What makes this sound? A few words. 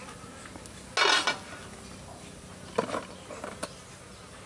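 pot lid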